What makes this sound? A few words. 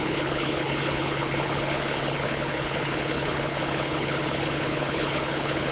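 diesel engine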